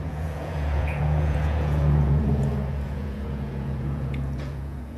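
A low engine hum that grows louder over the first two seconds and then slowly fades away, like a motor vehicle going by.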